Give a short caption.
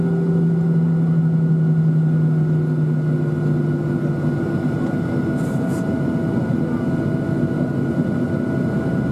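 Boeing 737-800 cabin noise while taxiing, heard by the wing: the CFM56-7B engines running at idle with a steady whine over a constant rush.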